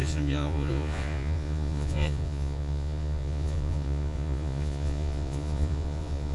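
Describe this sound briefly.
Car engine and road noise heard from inside the cabin while driving, a steady low drone.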